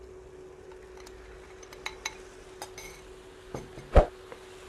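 Grated tomato spooned out of a glass bowl into a frying pan of vegetables, with light clinks of the spoon against the glass and a faint sizzle, over a faint steady hum. About four seconds in the glass bowl is set down with one sharp knock, the loudest sound.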